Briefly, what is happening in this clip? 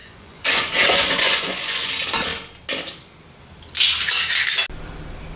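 Metal tongs, clam shells, a pan and a plate clinking and clattering as spaghetti with clams is served, in several short bursts.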